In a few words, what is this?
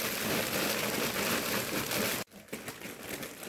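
plastic wrappers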